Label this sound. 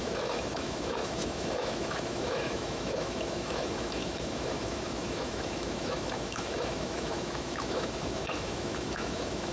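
chewing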